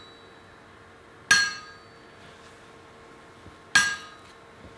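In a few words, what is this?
set hammer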